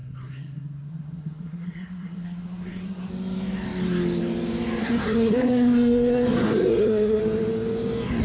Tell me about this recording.
the steve henshaw gold cup 2022 ... 600 group one practice ... dpa 4060s clipped to bag to zoom h5 ... red-flagged then immediate start ...